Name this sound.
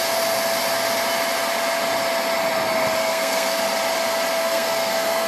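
carpet cleaner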